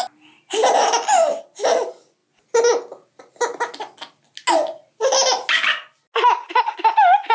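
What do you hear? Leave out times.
A baby laughing in repeated short bursts of giggles and squeals, with brief pauses between bursts.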